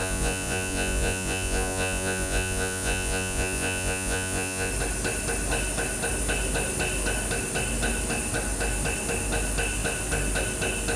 Waiting for my connection on a dark, cold, wet almost deserted station with a covid face mask that had already been on far too long. Beside me this train ticked away, skipping a beat every now and again, quite oblivious to the crazy world it existed in.
2 recordings joined together.